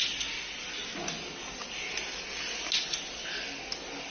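Serrated steel knife cutting through soft steamed milk pudding in a steel pan, its blade clicking sharply against the pan's base and rim about six times at uneven intervals over a faint background hiss.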